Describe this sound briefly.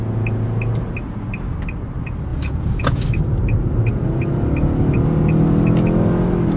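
In-cabin sound of a 2024 Nissan Altima's 2.5-litre four-cylinder with CVT on the move: a steady engine and road rumble.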